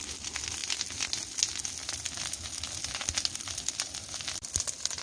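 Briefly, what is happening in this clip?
Large bonfire of dry branches and brush burning hard, with dense, rapid crackling and popping over a steady hiss.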